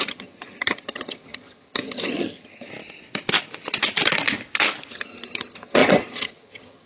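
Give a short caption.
Fingernails picking and scratching at an adhesive security sticker on a plastic DVD case, with irregular clicks and short crackling rips as the sticker tears away from the case's edge.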